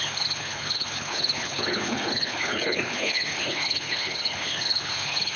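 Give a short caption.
Looped nature ambience: steady insect chirping with a regular pulsing high note and short chirps over it.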